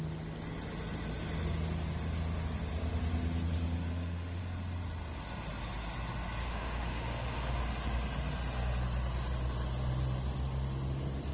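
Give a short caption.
Diesel engines of Peterbilt 379 semi trucks hauling heavy loads, running and pulling away, their engine note changing pitch several times as they work through the gears.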